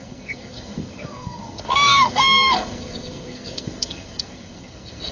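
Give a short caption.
Birds calling.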